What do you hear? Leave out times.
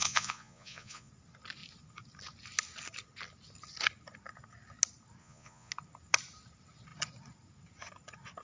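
Dog biting and chewing a plastic bottle.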